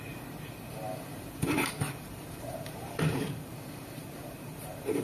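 Handling noises as a plastic battery charger and a braided USB-C cable are moved about on a desk mat: soft rustles, and one sharp knock a little over three seconds in, the loudest sound.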